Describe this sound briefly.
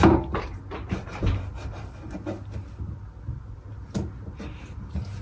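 A kitchen knife cutting through raw potato onto a cutting board.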